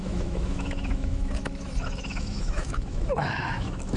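Wind rumbling on the microphone, with a few light knocks and a short rustling splash a little after three seconds as a hooked pike trailing weed is lifted from the water and grabbed by hand.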